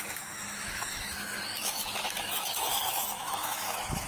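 HoSpeed HS 18323 1/18-scale RC car driving across a mowed lawn: its small electric motor runs with a faint whir, under light ticks and rustling.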